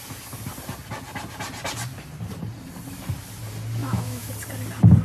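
Paper towel rubbing and swishing over a hard desktop that has just been sprayed with glass cleaner. A single loud thump on the desk comes near the end.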